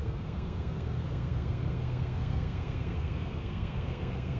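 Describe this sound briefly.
Steady low road and tyre rumble heard inside a Tesla's cabin as the electric car creeps along at about 13 mph in stop-and-go traffic.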